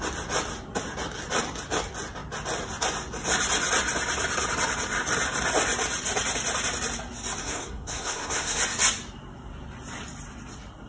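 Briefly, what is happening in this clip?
Paintbrush scrubbing oil paint onto a stretched canvas in stretches of rubbing strokes, broken by a few short pauses.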